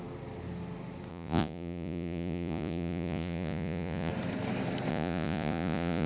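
A small motor running with a steady hum. There is one sharp click about one and a half seconds in.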